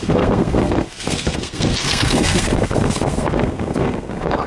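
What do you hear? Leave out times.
Wind buffeting a camcorder's microphone, in uneven gusts with a heavy low rumble.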